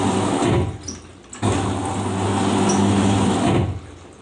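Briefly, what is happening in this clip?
Arçelik 5083 front-loading washing machine in its wash phase, its overloaded drum of wet clothes turning with a steady motor hum and the load sloshing.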